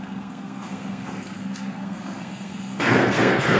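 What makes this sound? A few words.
rifle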